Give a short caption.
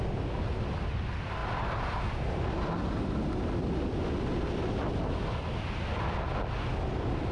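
Skis running over freshly groomed corduroy snow.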